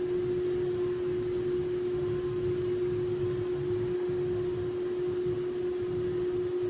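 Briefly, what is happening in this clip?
Powder-coating spray gun blowing primer powder: a steady airy hiss over a constant hum.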